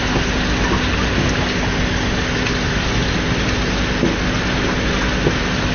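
Steady rain falling, an even hiss with a few faint taps.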